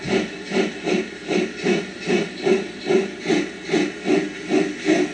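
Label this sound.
steam locomotive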